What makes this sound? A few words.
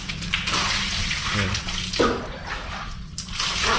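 running water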